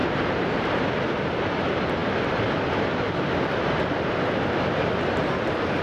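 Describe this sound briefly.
Niagara Falls: heavy water pouring over the brink, a steady, even rush that does not let up.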